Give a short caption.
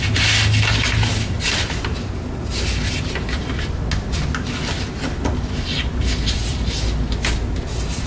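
A sheet of Tant origami paper rustling and crinkling under the hands as a folded tessellation is worked and pressed flat, with rubbing and short crisp creasing crackles.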